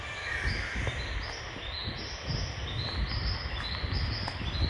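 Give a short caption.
A high-pitched animal call in short notes that step up in pitch, repeated in several runs of four or five notes, over a low rumble.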